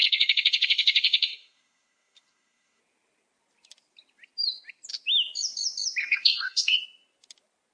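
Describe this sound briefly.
A songbird singing four phrases of fast trills and whistled notes, with pauses between them.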